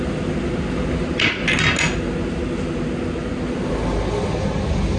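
A steady machine hum, with a quick cluster of three or four sharp knocks about a second in.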